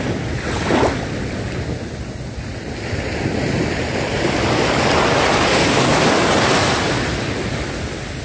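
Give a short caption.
Small sea waves washing up and breaking on a sandy shore, with wind rumbling on the microphone.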